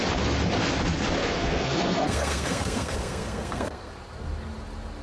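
Rustling and scuffling in tall grass, with a few soft knocks. About one and a half seconds in, it gives way to a quieter outdoor hush that fades further toward the end.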